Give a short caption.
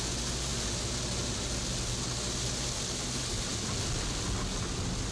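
Heavy rain pelting a car's roof and windshield, heard from inside the cabin while driving, over a steady low rumble of engine and road noise.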